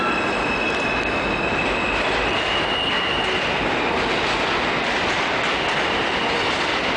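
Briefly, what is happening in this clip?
New York City subway train running past the platform, loud and steady.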